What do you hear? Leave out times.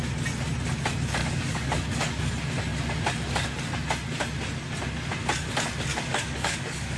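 Freight wagons rolling past, their wheels clicking over the rail joints in a quick repeating clickety-clack over a steady low rumble.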